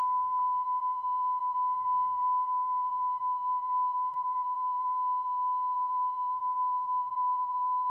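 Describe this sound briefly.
Steady 1 kHz line-up test tone played with the colour bars, one unbroken beep-like tone at even level, with faint tape hiss underneath.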